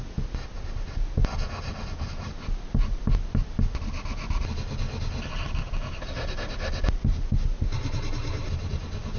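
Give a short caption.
Colored pencil strokes scratching on drawing paper in quick back-and-forth shading strokes.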